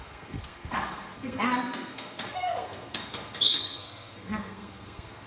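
A young macaque gives a short, high squeal that sweeps up in pitch about three and a half seconds in, the loudest sound here. Before it come a brief voice and a run of light clicks.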